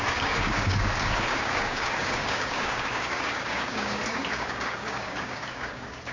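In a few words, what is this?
applause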